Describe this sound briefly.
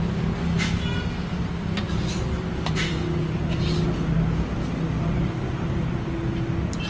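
Steady low roar of a commercial wok station, the burner and its fan running with a constant hum.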